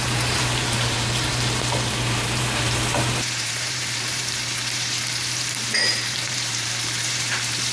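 Minced beef rib patties (tteokgalbi) sizzling in a hot cast-iron skillet: a steady hiss with small crackles, and one sharp click about five and a half seconds in.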